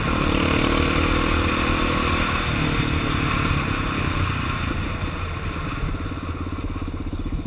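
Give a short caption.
Kawasaki KFX400 quad's single-cylinder four-stroke engine running under way on the road.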